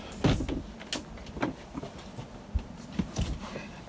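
A few short, irregular knocks and thumps. The loudest comes about half a second in, with weaker ones spread over the next three seconds.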